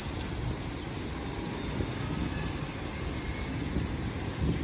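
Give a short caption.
Steady low outdoor rumble of background traffic noise.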